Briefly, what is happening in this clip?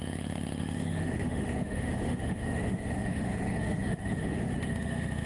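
Harley-Davidson Dyna Wide Glide's V-twin engine running loud as the motorcycle rides along, picked up right beside the engine.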